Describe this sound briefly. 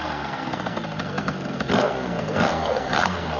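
Beta Ark scooter's Minarelli two-stroke, tuned with a 70cc Testarossa cylinder and Malossi exhaust, screaming at high revs, its pitch dropping as it passes and fades down the road.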